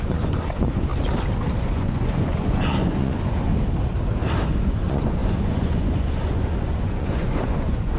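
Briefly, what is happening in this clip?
Wind noise buffeting an action camera's microphone on a downhill mountain bike at speed, over the rumble of the knobby tyres on the dirt trail, with frequent rattles and knocks from the bike over bumps.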